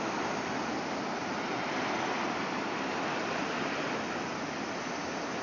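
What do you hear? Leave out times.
Choppy sea and wind.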